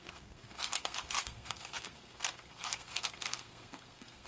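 Plastic clicking and clacking of a ShengShou 4x4 Morphix shape-mod puzzle cube being turned by hand, in short runs of quick turns about a second in and again around the middle.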